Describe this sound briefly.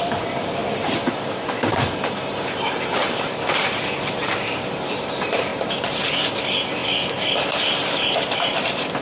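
Baking soda shaken from its container into an empty plastic tub.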